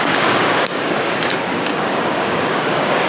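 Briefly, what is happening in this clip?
Steady rush of a shallow river flowing over stones.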